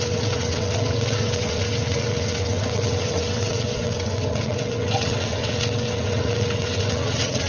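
Breaded chicken cutlet sizzling steadily as it shallow-fries in oil in a frying pan, with a spatula scraping and turning it about halfway through.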